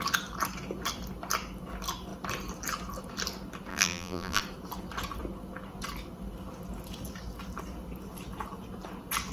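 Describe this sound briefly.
Close-up chewing and biting of baked chicken drumstick meat: faint, irregular wet mouth clicks and smacks, a few of them sharper.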